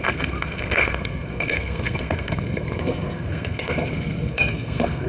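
Metal spoon clinking against a glass bowl while mixing sliced beef in its marinade: several sharp, separate clicks at uneven intervals, with soft wet stirring between them.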